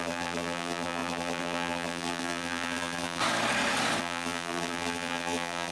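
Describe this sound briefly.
Small engine running steadily, driving a cassava grating machine as peeled cassava roots are fed into its hopper and ground to pulp.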